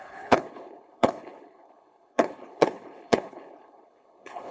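Five shots from an AR-15 chambered in .300 Blackout firing 150-grain rounds: a pair about three-quarters of a second apart, then after a pause of about a second, three more in quicker succession, about half a second apart.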